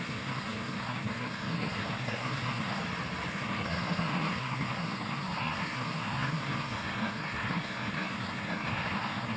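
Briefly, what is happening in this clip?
Twin turboprop engines of a De Havilland Canada Dash 8-400 (Q400) running at high power on the runway, a loud steady propeller drone.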